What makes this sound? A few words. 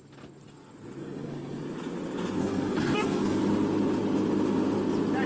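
truck engine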